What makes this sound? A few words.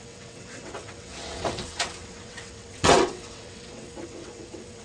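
printing press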